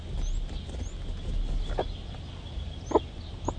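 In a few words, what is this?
hen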